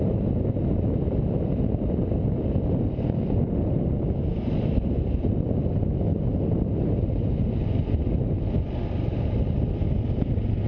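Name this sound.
motorcycle engine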